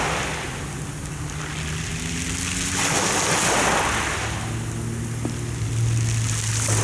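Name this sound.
sea waves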